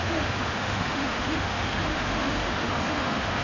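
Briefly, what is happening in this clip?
Steady rushing of running water, an even hiss.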